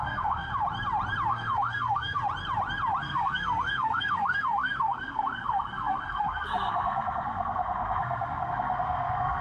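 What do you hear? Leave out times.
A vehicle passes close at speed.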